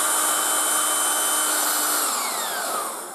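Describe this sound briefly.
Handheld electric air-mattress inflator running steadily with a pretty noisy whine, blowing air into a wooden model steam engine.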